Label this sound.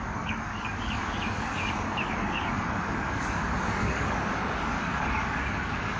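road traffic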